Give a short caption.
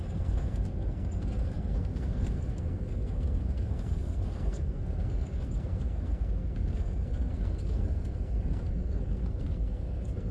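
Steady low rumble of a moving vehicle, with a faint steady hum.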